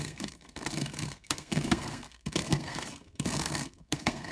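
Box cutter blade slicing through plastic packing tape and cardboard along a box seam, with crackling tape. It comes in about half a dozen short strokes with brief gaps between them.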